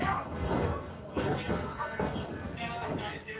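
A series of loud, heavy thumps or slams, irregularly spaced, the hardest about half a second and half a second in, mixed with raised voices.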